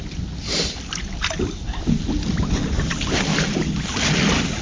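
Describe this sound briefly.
A wet drift net being hauled in by hand over a boat's gunwale: water splashing and dripping off the mesh, with irregular knocks and rustles of the net and floats against the boat.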